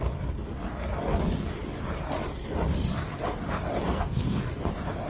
Sound effects > Objects / House appliances
Pencil stroke accelerate slow
Pencil scribbles/draws/writes/strokes slowly accelerates.
pencil, write, draw